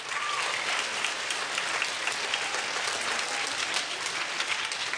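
Auditorium audience applauding steadily, a dense patter of many hands clapping, for an award winner.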